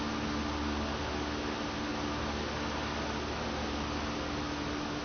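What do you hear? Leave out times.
Steady, even hiss with a low hum and a few faint steady tones underneath, unchanging throughout, with no distinct event.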